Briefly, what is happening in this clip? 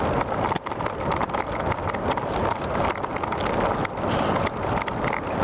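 Wind rushing over the microphone of a camera on a moving bicycle, a steady, loud noise throughout the ride.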